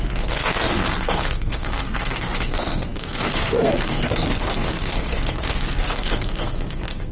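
Clear plastic packet of diamond-painting drills crinkling as it is handled and opened, in irregular bursts, loudest about a second in.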